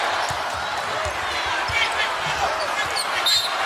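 Steady arena crowd noise with a basketball being dribbled on a hardwood court: a run of dull bounces about every half second.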